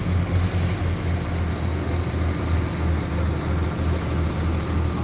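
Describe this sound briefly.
Farm tractor's diesel engine running steadily at a constant speed, with a low, even throb.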